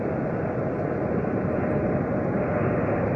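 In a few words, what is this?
vehicle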